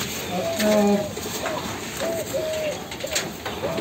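A bird calling over and over with short, arched calls, with a sharp click about three and a half seconds in.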